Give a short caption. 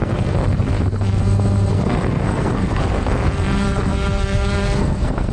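Motors and propellers of a multirotor camera drone running loudly and steadily, with the pitch of their whine shifting up and down a few times as it manoeuvres.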